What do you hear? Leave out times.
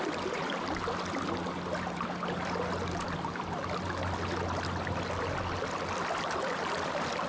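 River current rushing and burbling steadily past the angler standing at the water, a continuous wash flecked with small splashes.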